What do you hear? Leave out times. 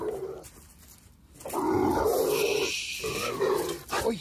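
A Rottweiler growling and grumbling excitedly in greeting, in three rough bouts.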